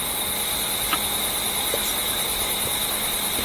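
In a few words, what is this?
insects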